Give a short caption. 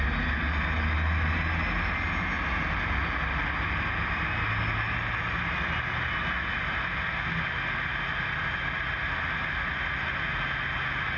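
Jet drag car's turbine engine spooling up.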